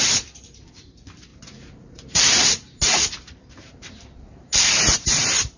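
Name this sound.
spray gun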